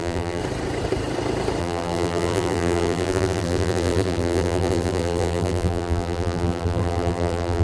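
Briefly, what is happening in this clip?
Small motor scooter engine running steadily while riding at an even speed, with wind rumbling on the microphone.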